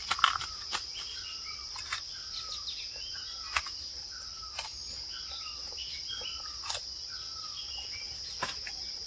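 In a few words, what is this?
chopping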